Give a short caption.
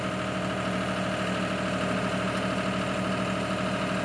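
John Deere 5055E tractor's three-cylinder diesel engine running.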